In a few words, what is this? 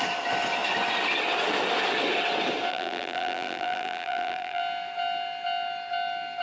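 crossing bell, train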